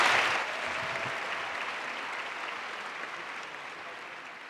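Audience applauding at the end of a speech, loudest at the start and then fading gradually away.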